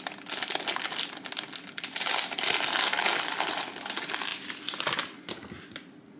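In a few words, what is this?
plastic bag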